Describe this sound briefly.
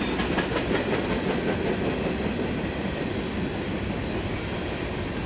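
Freight train cars rolling past: a steady rumble of steel wheels on rail with rhythmic clicking over the rail joints.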